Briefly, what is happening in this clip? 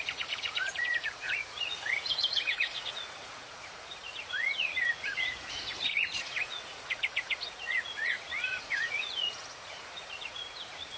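Small songbirds chirping.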